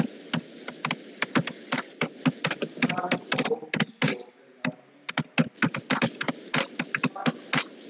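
Typing on a computer keyboard: a quick, irregular run of key clicks, with a brief pause a little after the middle.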